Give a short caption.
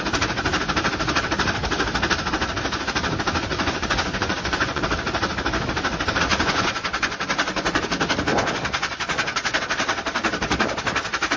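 Vale of Rheidol narrow-gauge 2-6-2 tank steam locomotive working along the line, heard from the footplate: a fast, continuous run of exhaust beats mixed with running-gear and rail clatter.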